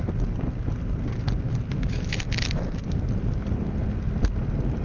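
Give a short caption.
Wind rushing over the microphone of a camera riding along on a moving bicycle, a loud steady low rumble mixed with rolling noise.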